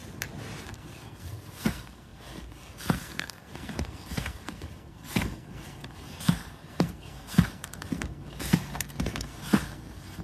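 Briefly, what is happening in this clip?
Hands pressing, squeezing and stretching soft, wet slime: irregular squelches and sticky pops as trapped air is squeezed out.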